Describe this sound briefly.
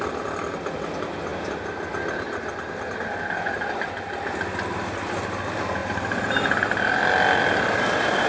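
Auto-rickshaw engine running amid street traffic.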